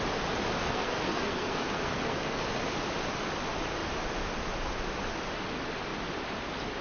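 Paddlewheel aerators churning the water of eel-farm ponds: a steady, even rushing splash.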